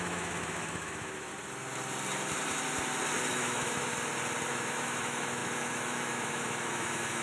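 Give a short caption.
Small petrol engine running steadily under load, driving a belt-driven chopper-grinder that is grinding dry material.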